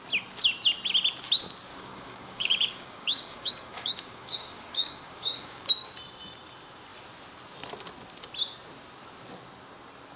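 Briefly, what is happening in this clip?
Several ducklings peeping.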